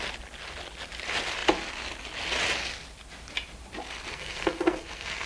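Plastic packaging bags crinkling as they are handled, with a few light knocks as items are set down on a table.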